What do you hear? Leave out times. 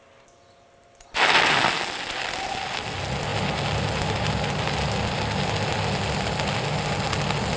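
Stick welding with a 6010 cellulose electrode at 80 amps.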